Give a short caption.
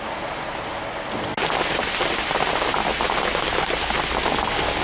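Heavy rain falling on open floodwater, a dense patter of drops striking the water surface.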